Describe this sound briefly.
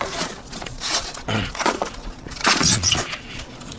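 Scrap aluminium pieces being worked apart by hand: a run of metallic clinks, knocks and scrapes.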